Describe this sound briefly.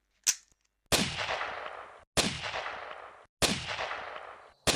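A few short, sharp clicks.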